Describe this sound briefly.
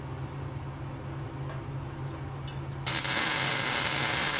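Electric arc welding a bracket onto a steel air-compressor tank.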